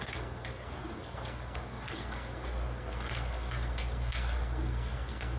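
Small plastic clicks and crackles from a squeeze bottle of epoxy colorant being worked in gloved hands to get the pigment out. A low steady hum comes in about halfway through.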